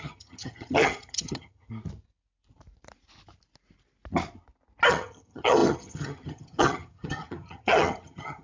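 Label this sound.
dog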